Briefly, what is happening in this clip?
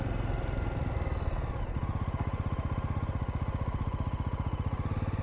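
Motorcycle engine running as the bike rides along.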